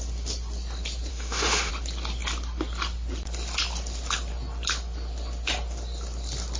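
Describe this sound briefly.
A person chewing and biting into steamed large prawns, with irregular sharp clicks and small crunches of mouth and shell. A steady low hum runs underneath.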